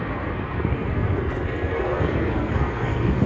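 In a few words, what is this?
airplane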